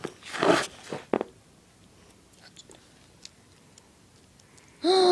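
Rustling handling noises with a sharp click, then a few faint ticks over quiet background. Near the end, a child's voice gives one short, loud, held moan.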